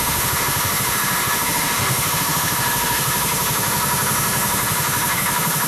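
Pneumatic impact wrench hammering continuously on a wheel hub's axle nut at full speed, a fast rattling stream of blows with a steady whine. The nut does not come free.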